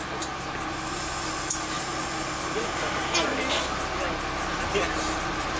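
Steady low hum inside a stopped MBTA Red Line subway car, with faint background voices and a couple of soft clicks.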